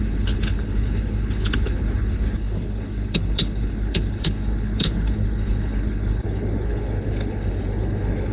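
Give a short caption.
Steady low hum of a car running at idle, with scattered sharp clicks from handling the interior trim.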